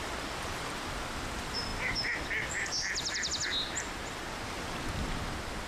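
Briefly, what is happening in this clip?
Waterfowl calling.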